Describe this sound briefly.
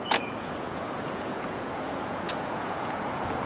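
Steady hum of a honeybee colony in an open Langstroth hive.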